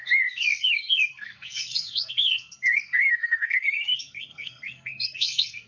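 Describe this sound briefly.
White-rumped shama (murai batu) singing continuously: rapid trills and runs of high whistled notes in quick succession.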